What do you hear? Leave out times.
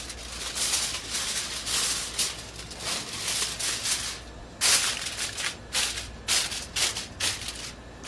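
Aluminium foil crinkling and crackling as hands fold and crimp it into a packet around a rack of ribs.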